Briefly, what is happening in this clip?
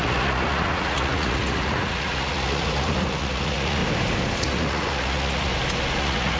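A steady rush of wind on the microphone and wheels rolling on asphalt at downhill speed.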